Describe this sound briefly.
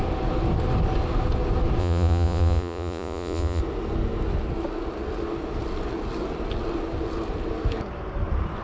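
Wind buffeting a handlebar-mounted action camera's microphone while a mountain bike rolls along an asphalt road, with a faint steady tyre hum underneath.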